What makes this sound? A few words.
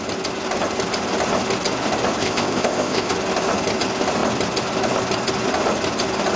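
photocopier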